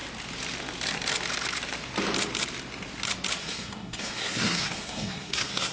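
Many press cameras' shutters clicking rapidly and overlapping, coming in repeated dense bursts.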